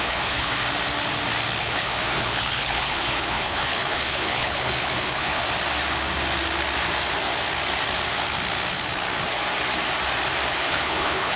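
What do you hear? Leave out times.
De Havilland Canada DHC-6 Twin Otter floatplane's twin turboprop engines running on the water: a steady rushing drone with a thin high turbine whine wavering in pitch above it.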